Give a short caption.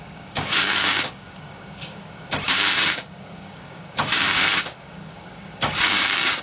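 MIG welder arc struck in short jabs.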